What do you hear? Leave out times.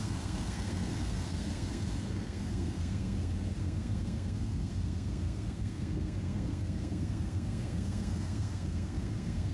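Steady low rumble of a car driving on a rain-soaked road, heard from inside the cabin.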